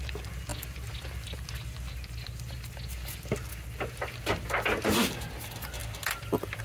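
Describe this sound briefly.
A mother goat and her newborn kid making short, soft goat sounds.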